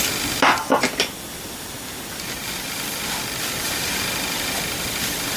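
Three short, sharp knocks about half a second to a second in, the first the loudest, then a faint steady hiss.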